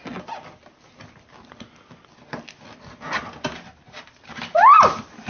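Cardboard box being handled and opened: scattered light taps and rustles of cardboard and packing, then a short, loud squeal about five seconds in that rises and falls in pitch.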